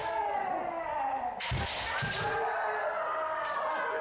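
Kendo kiai: several long, drawn-out shouts from different players overlapping, with sharp cracks of bamboo shinai striking armour at the start and twice more about two seconds in.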